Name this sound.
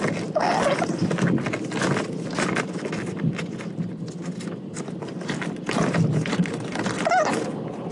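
rustling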